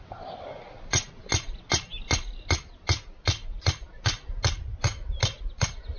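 Hammer striking steel stakes: about fifteen sharp metallic strikes in a steady rhythm of roughly two and a half a second, starting about a second in. The stakes are being driven in for a three-spike picket anchor.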